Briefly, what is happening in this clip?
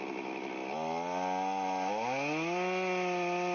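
Stihl MS 441 Magnum two-stroke chainsaw with a 36-inch bar at full throttle, cutting noodles along the grain of a big red oak round. The engine pitch sags under load and recovers over and over.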